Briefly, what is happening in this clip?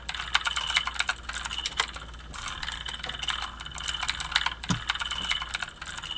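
Typing on a computer keyboard: keys clicking in quick, irregular runs.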